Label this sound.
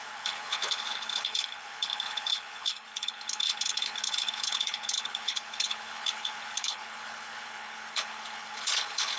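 chains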